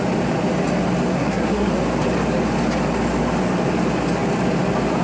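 JCB backhoe loader's diesel engine running steadily under load, working the hydraulics as the backhoe arm swings and empties its bucket of soil.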